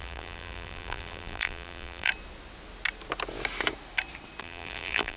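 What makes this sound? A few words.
handling noise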